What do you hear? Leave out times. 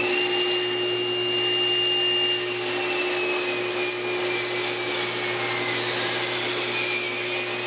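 Table saw with a Micro-Kerf40 thin-kerf blade switching on and whining up to speed.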